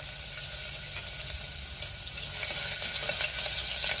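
Crushed garlic, mustard seeds and cumin sizzling and crackling in hot oil in a steel pressure cooker, a tempering (tadka). A spatula stirs the pan near the end, and the sizzle grows a little louder in the second half.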